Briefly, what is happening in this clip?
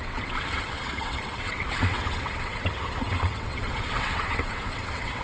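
Water splashing and sloshing against a plastic sit-on-top kayak's hull as it is paddled through choppy sea, swelling with each stroke over a steady low rumble.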